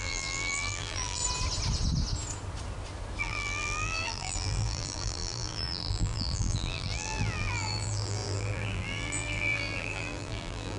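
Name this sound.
songbird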